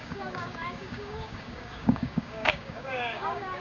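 Several people talking among themselves, not close to the microphone, with three quick dull knocks about two seconds in and a single sharp click just after.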